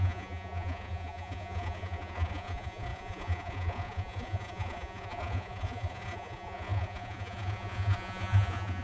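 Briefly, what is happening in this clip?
Japanese level-crossing alarm bell ringing in a steady repeating ding-ding throughout.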